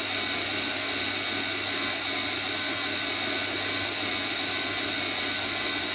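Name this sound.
toy motor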